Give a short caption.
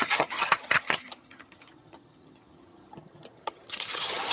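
A hard plastic toy car cracking and snapping under a slowly rolling car tyre: a long series of sharp cracks.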